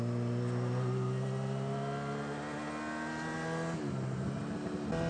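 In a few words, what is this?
motorcycle engine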